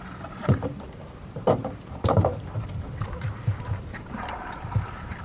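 Water splashing and sloshing as fish and eels are grabbed by hand in a metal bucket and dropped into a plastic water jug, with a few sharp knocks and slaps, the loudest about two seconds in.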